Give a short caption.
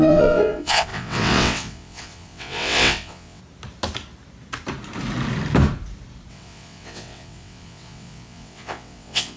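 Desk handling sounds: a spiral notebook and pens set down on a desk top with sharp knocks and clicks, some short sliding and rustling, and a notebook being opened.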